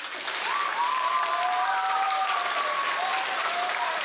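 Crowd of schoolchildren applauding in a gym, with voices calling out over the clapping from about half a second in.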